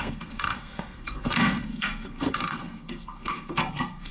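Spanners turning out a rear brake caliper bolt: irregular metal clicks and scrapes as the bolt is worked loose.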